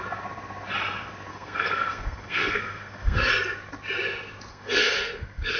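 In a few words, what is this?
footsteps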